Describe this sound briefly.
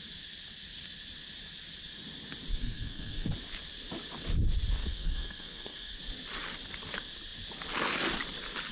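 Steady high-pitched drone of insects in the woodland.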